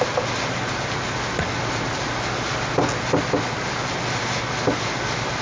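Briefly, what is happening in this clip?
A few light knocks and taps as a softball is handled and set on a batting tee, over a low steady hum.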